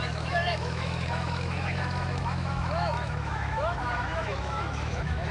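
Voices calling and chattering outdoors over a steady low engine hum, which eases off about halfway through.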